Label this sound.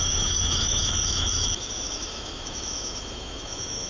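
cricket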